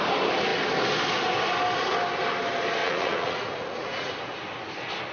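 Boeing 747-400F jet engines running as the four-engine freighter passes low on approach with its gear down. The roar is steady, with a faint tone in it, then fades in the last couple of seconds as the aircraft moves away.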